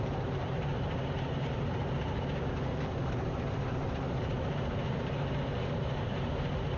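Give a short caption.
Massey Ferguson 86 combine harvester running steadily while cutting and threshing triticale: engine and threshing machinery heard from the operator's seat.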